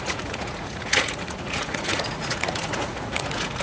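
A plastic parts bag crinkling and rustling in the hand, with irregular crackles and one sharper crack a little over half a second in.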